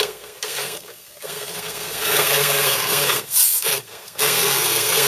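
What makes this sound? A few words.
model locomotive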